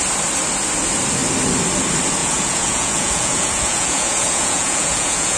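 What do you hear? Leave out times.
Steady rain during a thunderstorm, an even hiss throughout.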